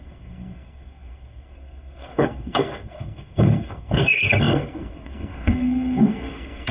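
Cast-iron wood-burning stove door being unlatched and swung open: several knocks and clicks of the latch and door starting about two and a half seconds in, the loudest a scraping metal clank about four seconds in, then a short squeak and a final click.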